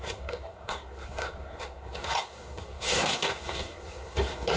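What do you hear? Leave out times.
Fingertip taps and small clicks on a body spray bottle and its plastic cap, handled close to the microphone.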